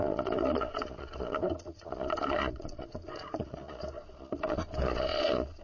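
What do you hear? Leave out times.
Water sloshing and splashing around a camera at the sea surface as a spearfisher swims, loud and uneven.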